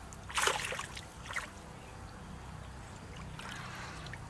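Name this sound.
water splashing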